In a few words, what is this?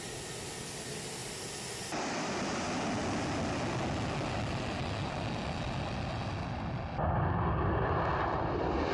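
jet aircraft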